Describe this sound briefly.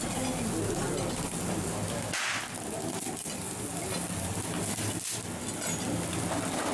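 Skewered eel fillets sizzling over a charcoal grill, a steady crackling hiss of fat on hot coals.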